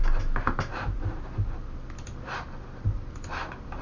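Scattered light clicks and taps, thickest in the first second, from handling a small stack of trading cards and working a computer mouse. There is a soft low thump about three seconds in.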